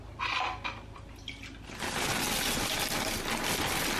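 Frosted corn flakes poured from a plastic bag into a plastic bowl of milk: a dense, steady rustle of dry flakes that starts about halfway in, after a few brief handling sounds.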